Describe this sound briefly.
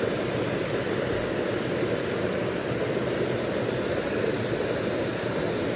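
Small creek pouring over a low cascade: a steady rush of water.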